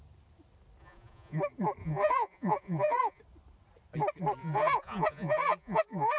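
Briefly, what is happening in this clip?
Goose calls blown in quick runs of Canada goose honks and clucks, loud and close, calling to an incoming flock of Canada geese.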